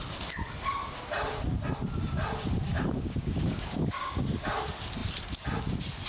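A dog barking and yipping in short, repeated bursts while playing.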